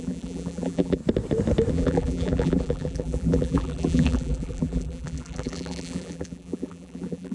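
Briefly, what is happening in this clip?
Wind buffeting and rustling handling noise on a body-worn camera's microphone.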